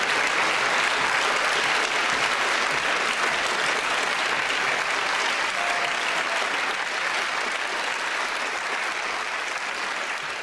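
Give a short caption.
Concert audience applauding steadily.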